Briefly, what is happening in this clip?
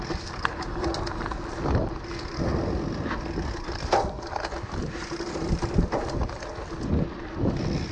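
Cannondale mountain bike ridden over a rooty dirt trail: a continuous rumble of tyres on dirt with many quick knocks and rattles from the bike jolting over roots and bumps, and wind on the microphone.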